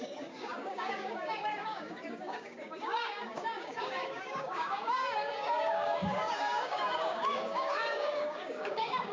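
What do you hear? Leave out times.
Many children's voices chattering and talking over one another in a large hall. The chatter dips briefly.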